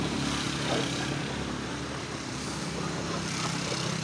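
Motorcycle engines running in passing street traffic: one engine fades over the first couple of seconds and another draws close near the end.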